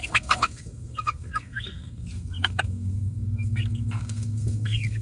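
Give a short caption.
Young chickens clucking and chirping in short, scattered calls while pecking at canned tuna held out by hand.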